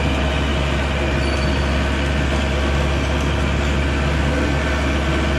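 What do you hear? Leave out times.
Bus engine running steadily under way, heard from inside the cab with the even drone of the moving bus.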